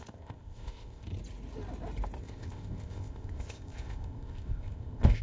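Rustling and jangling inside a car as a passenger climbs out with the door open, letting in outside vehicle noise. Near the end a car door slams shut once, loudly, and the outside noise drops away.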